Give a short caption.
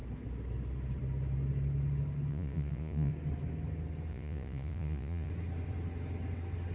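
Steady low rumble of a car's engine and tyres on the road, heard from inside the moving car.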